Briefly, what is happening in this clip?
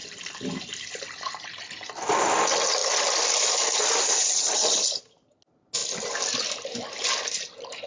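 A silicone spoon stirs and scrapes crumbled sausage in the stainless steel inner pot of an Instant Pot, giving scattered clicks and scrapes.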